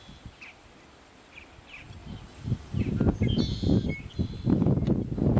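Wind buffeting the microphone, calm at first and then gusting hard from about two and a half seconds in, with small birds chirping over it and one buzzy call near the middle.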